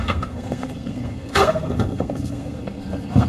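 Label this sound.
rooster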